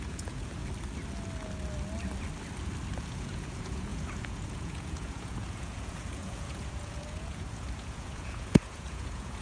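Steady rain falling, with drops landing on a corrugated metal sheet fence. A single sharp click comes about eight and a half seconds in.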